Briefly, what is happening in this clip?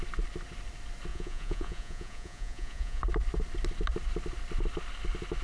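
Mountain bike rolling over wet gravel and through shallow water, heard from a camera riding on the bike: a steady low rumble of vibration with frequent rattling knocks from the rough ground.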